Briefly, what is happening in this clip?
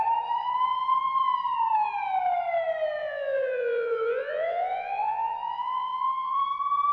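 A siren wailing.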